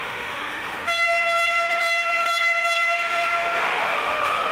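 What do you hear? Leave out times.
Arena crowd noise.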